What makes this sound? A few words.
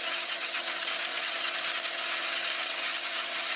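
chainsaw engine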